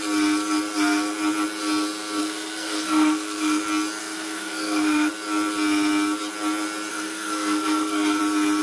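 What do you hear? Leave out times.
Pégas 21-inch scroll saw running with a steady hum as its fine fretsaw blade cuts through a thin wooden tree slice.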